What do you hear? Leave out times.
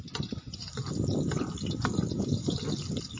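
Garlic sizzling in hot oil in a large metal wok, with scattered crackles and pops.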